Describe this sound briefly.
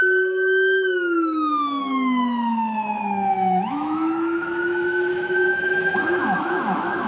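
Siren on a Ford F-550 PL Custom ambulance as it pulls away on a call: a wail that rises, holds, falls slowly and rises again.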